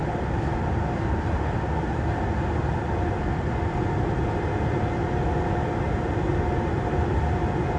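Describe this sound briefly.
Inside a Siemens VAL 208 rubber-tyred automated metro car running at speed: a steady rumble of the tyres on the track, with a few steady whining tones from the running gear over it.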